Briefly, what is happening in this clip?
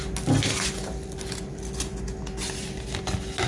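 Tissue paper and plastic-packaged items rustling and crinkling as a cardboard shipping box is packed by hand, with a few light knocks.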